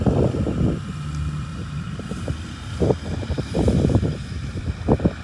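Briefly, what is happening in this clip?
Wind buffeting the microphone in uneven gusts, over a faint steady engine hum.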